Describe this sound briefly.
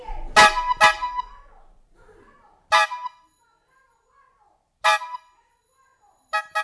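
A horn honking in short, loud single blasts.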